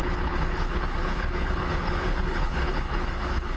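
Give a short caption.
Steady running noise of a vehicle on the move, with heavy wind rumble on the action camera's microphone and a constant hum, holding level without change.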